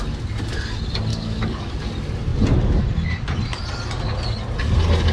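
Boat motor running steadily under way, with scattered clicks and rattles.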